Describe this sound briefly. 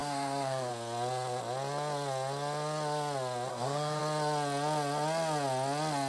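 Two-stroke chainsaw at full throttle, ripping lengthwise through a rambutan log.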